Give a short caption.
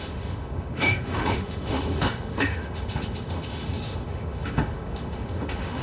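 Metal clinks and knocks from fitting parts to a steel hydraulic shop press frame and its bottle jack.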